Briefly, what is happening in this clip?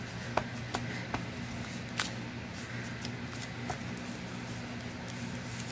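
Paper pieces being handled and pressed down onto a journal page: soft rustling with a scattering of light ticks and taps, over a steady low hum.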